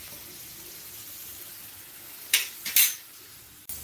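Chopped onions and green chillies sizzling gently in hot oil in a steel pan, with two sharp metal clinks of a steel spoon against the pan about two and a half and three seconds in.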